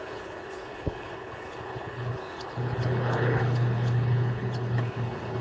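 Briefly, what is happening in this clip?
2014 Dodge Grand Caravan's power liftgate closing.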